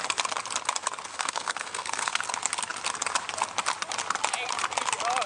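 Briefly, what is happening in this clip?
Horses' hooves clip-clopping on an asphalt road as several ridden horses walk past, a dense run of overlapping hoof strikes.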